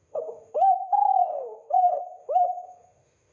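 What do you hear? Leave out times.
Spotted dove cooing.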